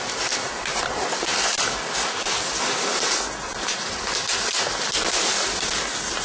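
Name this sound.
paper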